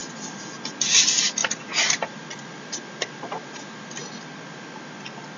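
Stylus writing on a tablet screen: a few brief scratchy strokes and scattered light taps as a number is handwritten onto a slide.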